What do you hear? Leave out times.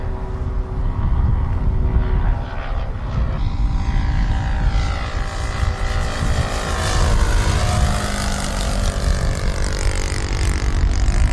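Propeller engine of a large radio-controlled model airplane droning in flight.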